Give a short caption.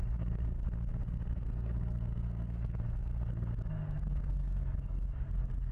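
Yamaha T-Max XP500 maxi-scooter's parallel-twin engine running under way.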